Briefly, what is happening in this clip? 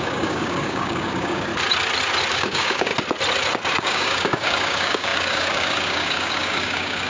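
Tractor engine running steadily while its big tyre crushes plastic cups and water balloons.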